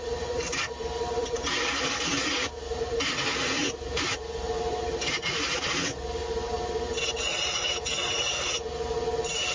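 Bench grinder running with a steady motor hum while a small piece of metal is pressed against its grinding wheel, giving a rasping grind that comes and goes in several passes of a second or two with short breaks between them.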